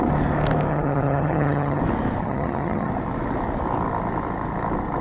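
Dual-sport motorcycle engine running at a steady pace on a sandy dirt trail, with wind and rolling rumble. A steady engine note eases off about one and a half seconds in.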